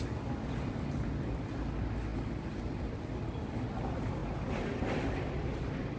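City street ambience: a steady low rumble of traffic, swelling a little about four and a half seconds in.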